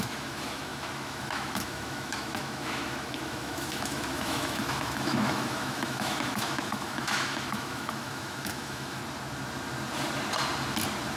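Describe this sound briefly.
Wooden spatula tapping and scraping against a small metal bowl while fish paste is scooped and shaped into Ise hanpei. There are many light taps throughout and two louder, longer scrapes in the later part, over a faint steady machinery hum.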